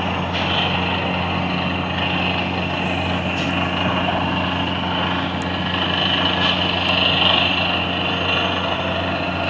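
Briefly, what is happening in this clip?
Heavy diesel earthmoving machinery running: a steady low engine drone with a few faint knocks.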